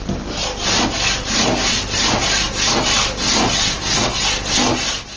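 Hand saw cutting through the wooden planking of a small boat hull in quick back-and-forth strokes, about three a second, sawing out the slot for the centreboard trunk. The sawing stops abruptly a little past four and a half seconds in.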